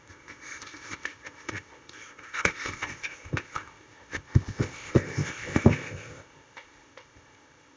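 Cardboard packaging and art cards being handled: rustling with a string of taps and knocks as cards and a fold-out disc holder are moved and set down, dying away about six and a half seconds in.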